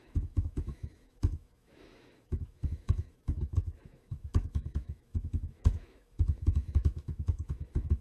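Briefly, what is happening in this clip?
Typing on a computer keyboard: runs of rapid keystrokes broken by short pauses.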